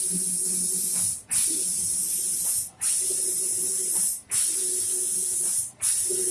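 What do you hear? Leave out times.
Automatic spray-painting machine's spray gun hissing as it sprays a finish coat, switching on and off in bursts.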